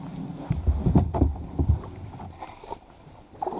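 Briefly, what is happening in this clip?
Kayak being pushed off a grassy, reedy bank with the paddle: the hull bumps and scrapes through dry grass.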